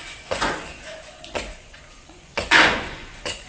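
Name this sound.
machete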